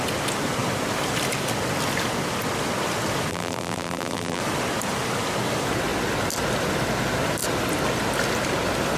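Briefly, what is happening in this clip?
Steady rushing of a flowing river or stream, with scattered faint clicks over it.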